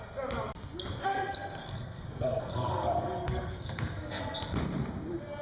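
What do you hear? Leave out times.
Basketball bouncing on a hardwood gym floor with sharp knocks of dribbles and footfalls during a full-court game, under players' voices and shouts in a large hall.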